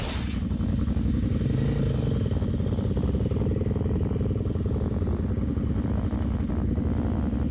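Kawasaki KFX 700 quad's V-twin engine idling steadily, heard close up. A short swoosh sounds at the very start.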